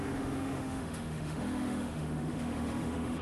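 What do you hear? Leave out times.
BMW E30 race cars' inline-six engines running hard on track, the pitch climbing and stepping with gear changes, with tyres squealing and skidding in the corners. The sound changes abruptly several times where the footage cuts from one car to another.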